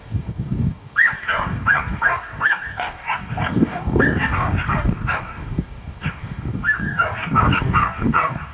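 Rapid series of short, honking animal calls, several a second, in two bouts, over a steady low rumble.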